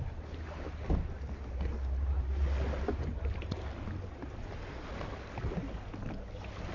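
Wind rumbling on the microphone over faint lapping of small waves at the water's edge. A single sharp knock comes about a second in.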